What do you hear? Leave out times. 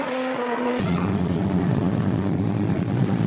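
Drift cars at full throttle, engines revving up and down hard through the corners, with tyre squeal and skidding.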